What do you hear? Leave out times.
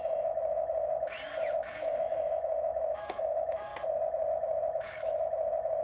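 Huina radio-controlled excavator's electric motors running with a steady mid-pitched whine as the arm and bucket move.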